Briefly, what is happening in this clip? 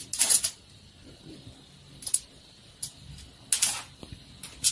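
A cat's claws scraping on a painted wall in short, scattered scratches as it clings and slides down.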